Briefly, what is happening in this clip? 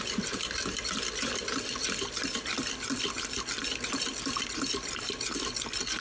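Béchamel being stirred in a stainless steel pot, just after milk has gone into the butter-and-flour roux. A utensil scrapes and taps quickly and unevenly against the metal sides and bottom of the pot.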